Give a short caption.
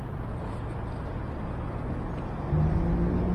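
Road traffic: a steady wash of noise with a low engine hum.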